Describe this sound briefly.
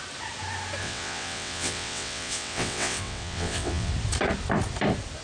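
Footsteps and knocks on a wooden plank floor: scattered sharp clicks.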